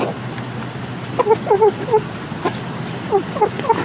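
Hens clucking in two short runs of brief calls, the first about one and a half seconds in and the second near the end.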